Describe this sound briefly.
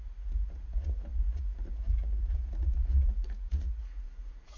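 Screwdriver driving M4 screws into a 3D-printed plastic grip.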